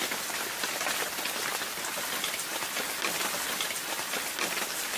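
Light rain falling, heard faintly: a steady hiss with single drops ticking irregularly, about once or twice a second, two of them louder in the second half.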